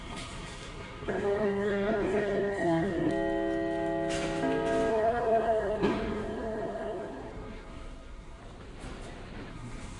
vienna airport west pier, security check area, announcements
Österreich, November 2011